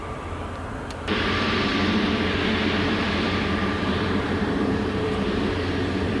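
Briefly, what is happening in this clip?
Airliner engines running steadily: a wide rushing noise with steady humming tones.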